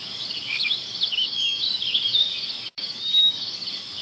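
Outdoor ambience of a steady, high, pulsed insect chirring, with small birds chirping in short rising and falling notes through the first half or so. The sound drops out for an instant just before three seconds in.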